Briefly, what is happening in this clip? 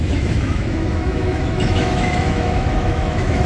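Double-stack intermodal freight train rolling past at close range: a steady, loud rumble of container well cars, with repeated clicks of wheels over rail joints.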